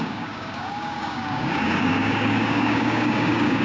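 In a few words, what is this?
vehicle engine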